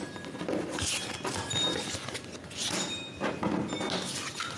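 Playing cards of a cigano (Lenormand) deck being handled and laid out on a table: soft slaps and rustles of card on card, with a sharper click about three seconds in.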